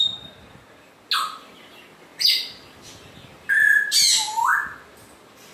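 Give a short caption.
African grey parrot calling in a rapid string of short whistles and harsh squawks, several whistles sliding upward in pitch.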